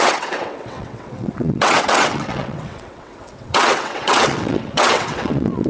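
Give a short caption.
Rapid pistol shots fired in quick strings, about two dozen in all.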